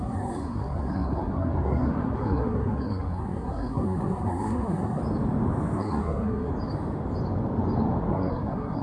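Outdoor garden ambience: a steady low rumble with a small bird chirping faintly, a short high chirp about twice a second.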